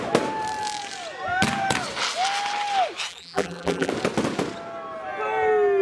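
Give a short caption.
Consumer firework barrage cake firing a rapid series of sharp bangs as its shots launch and burst, with a crackling haze between the reports.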